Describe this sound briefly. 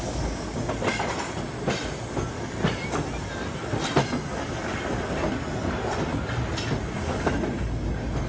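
Andrew Barclay steam locomotive 'Colin McAndrew' on the move.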